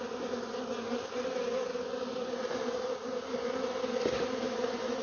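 Many honey bees flying and buzzing in a steady, even hum.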